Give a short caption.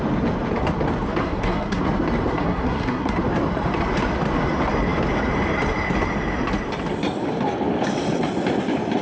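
A narrow-gauge train hauled by 1875 wood-burning steam locomotives passes close by, its passenger cars rolling past with a steady clickety-clack of wheels over rail joints.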